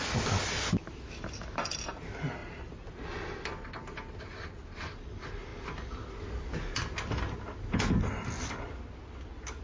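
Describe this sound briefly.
Metal hand tools clinking and knocking against a car's rear wheel hub, with scattered clicks.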